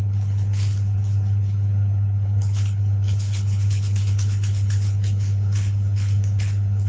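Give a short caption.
A steady low hum throughout, with scattered clicks and taps from pliers and a screwdriver as cable is connected at the exhaust fan's terminals. The fan itself is not running.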